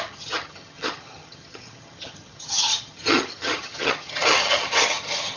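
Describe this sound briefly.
Ice being crunched and chewed close to the microphone, in quick runs of crunches with short pauses between them. A plastic spoon scrapes and clicks against ice in a foam cup.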